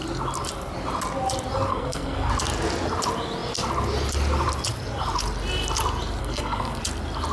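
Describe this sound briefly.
A person chewing mouthfuls of rice and fish curry close to the microphone.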